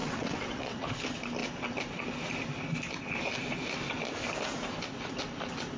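Close-miked chewing of a mouthful of food, with many small wet clicks and smacks, over a steady low hum.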